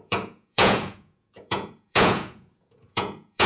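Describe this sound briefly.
Steel hammer blows ringing on a chisel and on the sheet-steel rear panel of a classic Lancia coupe, worked while a chain pull holds the panel under tension so it won't spring back.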